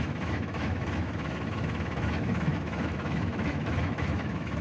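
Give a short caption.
Tractor diesel engine running loudly with a fast, even beat.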